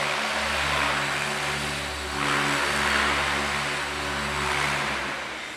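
Electric RC helicopter in flight: steady rotor whoosh over a pitched motor hum, swelling about two and a half seconds in and then fading away near the end.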